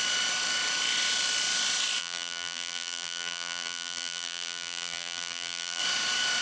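Bench grinder running with a steady high whine while a steel pry-bar shank is held against it, giving a harsh grinding hiss as a rounded rub bevel is ground onto the underside of a carbide turning tool.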